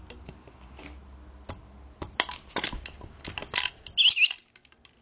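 Red lory clicking and crackling about on plastic: scattered sharp clicks that thicken into a loud run, then a short, loud squawk about four seconds in.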